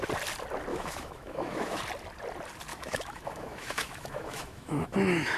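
Footsteps wading through shallow creek water: irregular splashes and sloshes, with a brief voice sound near the end.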